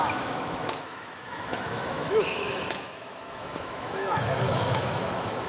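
Badminton footwork on a court floor: shoes thudding and scuffing as a player shuffles and lunges through shadow footwork, with two sharp smacks, about two seconds apart.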